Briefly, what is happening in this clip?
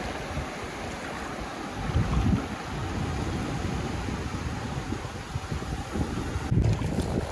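Small sea waves washing and splashing in the shallows.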